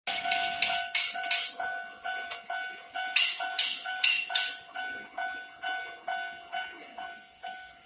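Japanese railway level crossing warning bell ringing in an even ding-ding rhythm, about two strikes a second, as the crossing is closed for an approaching train. A sharper, brighter chime joins in quick runs near the start and again around the middle.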